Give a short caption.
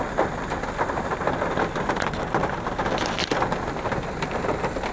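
Rain falling on a car, heard from inside the cabin: a steady hiss with scattered ticks of drops striking the glass and body.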